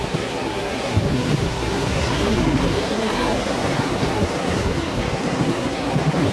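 Ocean surf surging and breaking against rocks, a steady rush of water, with wind buffeting the microphone.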